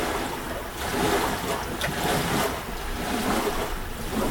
Waves recorded from dressing cabin and then near the water.
Ida-Viru maakond, Eesti, 9 May